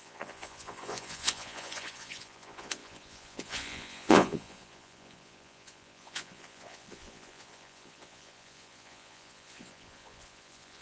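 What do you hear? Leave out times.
Water splashing and lapping around a small boat, with scattered clicks and knocks from handling a baitcasting rod and reel.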